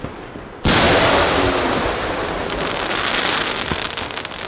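Aerial firework shell bursting with one sudden loud bang about a second in, followed by a long fading rumble. From about halfway on, many small sharp crackling pops from the falling stars.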